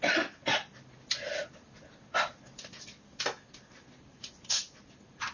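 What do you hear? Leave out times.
Shrimp shells being cracked and peeled by hand: an irregular run of short, sharp crackles and clicks.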